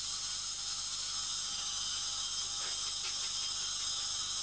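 Dental drill running steadily: a high hiss of air and water spray with a thin whine, as a tooth is ground down and rounded off.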